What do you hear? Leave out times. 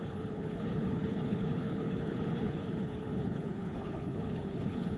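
Road and wind noise from a bicycle rolling along a paved road, picked up by a camera mounted on the bike.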